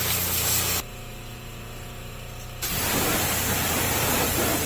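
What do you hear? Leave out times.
Pressure washer spraying a high-pressure jet onto a tractor, its pump motor humming steadily under the hiss of the spray, blasting off degreaser and old caked-on grease.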